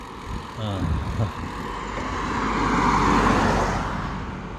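A car driving past on the road alongside, its tyre and engine noise swelling to a peak about three seconds in and then fading away.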